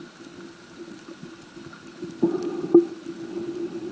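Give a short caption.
Muffled underwater sound picked up by a submerged camera.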